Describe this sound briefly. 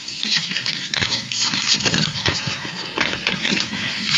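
Paper being unfolded and handled close to a lectern microphone.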